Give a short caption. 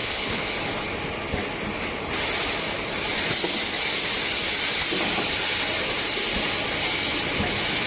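Loud, steady hiss of compressed air from a pneumatic oil-filling and packing machine.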